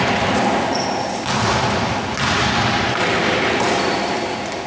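A basketball bouncing on a gym floor, four or five separate bounces that echo through the large hall, with a couple of brief high squeaks between them.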